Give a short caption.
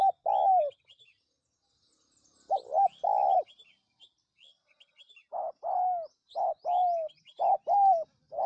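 Wild pigeons cooing, a recording played as a trapping lure.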